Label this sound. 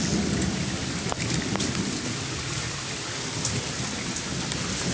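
thunderstorm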